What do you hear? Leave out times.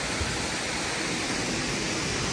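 Steady rushing of Bảo Đại waterfall across the gorge.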